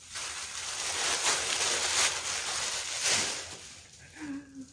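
Tissue wrapping paper rustling and crinkling as it is pulled open and off a garment, loudest for about three seconds starting about half a second in.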